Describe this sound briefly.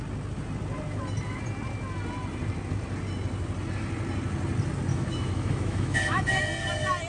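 Park miniature train running with a steady low rumble and hum, heard from on board an open carriage.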